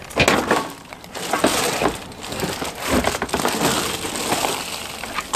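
Crinkling and rustling with scattered small clicks, as a black plastic part is handled and slid across a reflective foil mat, with a sharp click about half a second in.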